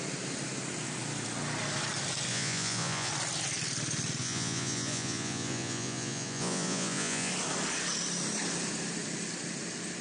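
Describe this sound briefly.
Road traffic passing close by, cars and motorcycles one after another, the noise swelling and fading with each pass over a steady low engine hum.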